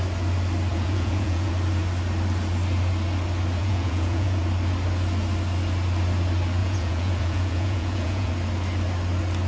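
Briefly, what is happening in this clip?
Steady low machine drone heard inside a Tri-Rail passenger coach standing at a station.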